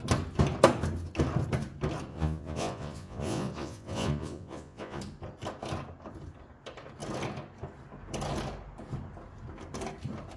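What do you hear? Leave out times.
Hand ratchet clicking in short runs, with scattered clicks and knocks, as a socket turns out the bolts holding the front fender.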